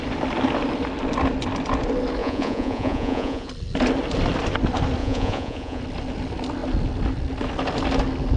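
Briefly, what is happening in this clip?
Mountain bike riding fast down a dirt and gravel trail: continuous tyre and trail noise with the bike rattling, low wind rumble on the helmet or bike camera's microphone, and a steady hum underneath.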